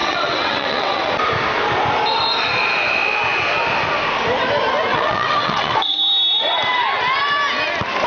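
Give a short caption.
Live indoor basketball game sound: basketball sneakers squeaking on the hardwood court again and again, the ball bouncing, and a steady murmur of players' and spectators' voices in a reverberant gym.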